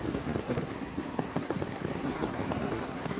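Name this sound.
rain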